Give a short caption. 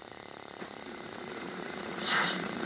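Model steam tank locomotive's sound: a steam hiss building.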